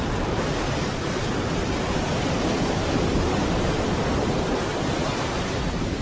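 Heavy sea surf: large waves breaking and churning into foam, a steady, unbroken rush of water noise.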